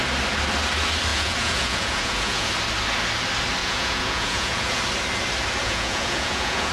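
Steady roar of road traffic with a strong low rumble.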